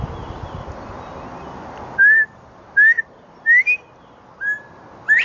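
Male northern bobwhite whistling: six short, clear notes starting about one and a half seconds in, most sliding upward. The last and loudest is a sharp rising 'white' note, just after a lower flat one.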